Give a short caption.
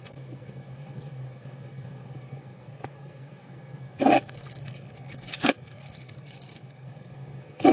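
Short, sharp clicks and scrapes of plastic and metal tools being handled on a cake turntable, over a steady low hum.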